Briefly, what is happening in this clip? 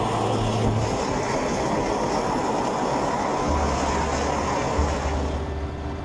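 Steady, loud rotor and engine noise of a Sea King helicopter mixed with wind rushing over the camera, heard from the winch strop beside the open cabin door.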